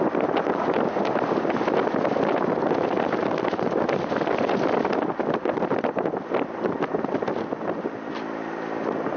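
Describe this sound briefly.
Mitsubishi Regional Jet taxiing, its two Pratt & Whitney PW1200G turbofans heard from a distance as a steady rushing noise with an irregular crackle.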